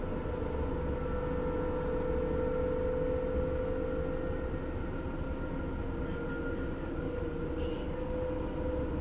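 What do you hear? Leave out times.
Inside the motor car of an EN57 electric multiple unit under way.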